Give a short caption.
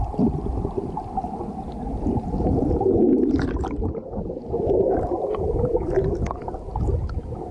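Muffled underwater water noise picked up by a submerged GoPro Hero 5: a dense low rumble and gurgling of moving water.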